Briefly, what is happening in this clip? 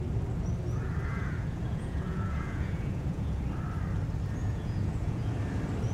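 Outdoor town ambience.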